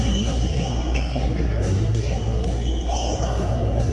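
Badminton play on a hardwood gym floor: short high squeaks of court shoes and a few sharp clicks of racket strikes, over the echoing hall chatter of players on the other courts.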